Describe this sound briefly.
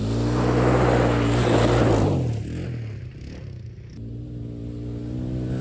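Honda ATC 250SX three-wheeler's single-cylinder four-stroke engine revving hard under acceleration on dirt.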